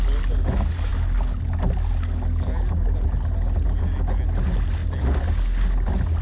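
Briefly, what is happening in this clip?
Wind buffeting the kayak-mounted camera's microphone in a heavy low rumble, with water slapping and splashing against the plastic kayak hull.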